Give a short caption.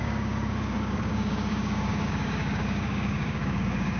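Harley-Davidson CVO Road Glide ST's 121 cubic inch Milwaukee-Eight V-twin idling steadily on its kickstand.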